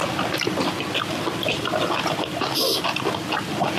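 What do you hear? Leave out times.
Several people eating close to the microphone: wet chewing and lip-smacking on kimchi and rice, with frequent small clicks of chopsticks and spoons against metal bowls.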